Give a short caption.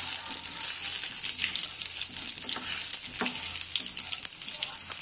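Black mustard seeds sizzling and crackling in hot oil in a kadhai as the tempering begins, with a wooden spatula stirring them.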